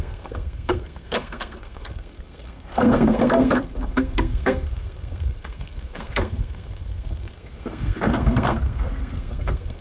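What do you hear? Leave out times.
Water being poured and splashing in three short bursts, over a low steady background rumble.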